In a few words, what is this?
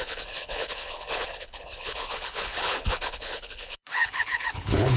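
scooter engine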